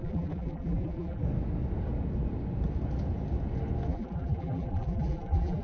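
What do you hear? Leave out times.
Commuter train running, heard from inside a passenger car: a steady low rumble of wheels on rail with scattered sharp clicks.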